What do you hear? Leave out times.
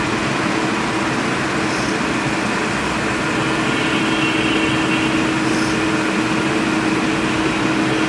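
Steady mechanical hum with a constant low tone over an even hiss.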